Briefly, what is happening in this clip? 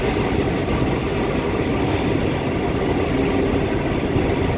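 Seoul Metro Line 9 subway train running at speed, heard from inside the car: steady rumble of wheels on rail.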